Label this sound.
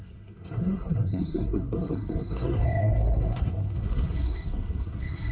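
truck engine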